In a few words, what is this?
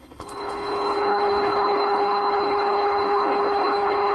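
electric motor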